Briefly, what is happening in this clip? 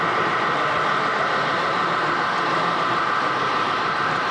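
Model trains running on a layout: a steady whirring of the small motors and wheels on the track.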